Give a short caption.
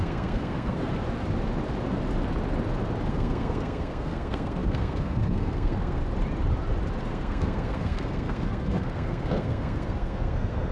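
Wind buffeting the camera's microphone as a steady low rumbling noise, over the tyres of a bike rolling along wooden pier planks.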